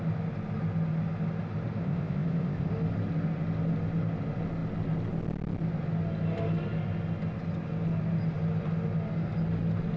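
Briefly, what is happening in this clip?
John Deere tractor's diesel engine running while it plows snow, heard from inside the cab.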